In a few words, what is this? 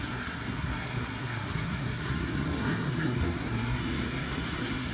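ambient rumble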